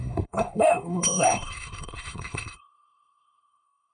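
A dog gives two short barks, and a bright bell ding about a second in rings on briefly.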